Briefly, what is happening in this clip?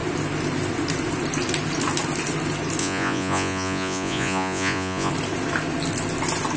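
Besan-battered shiuli leaf fritters frying in hot oil in a kadai: a steady sizzle with many small crackles, and now and then a metal spatula scraping in the pan as the fritters are turned.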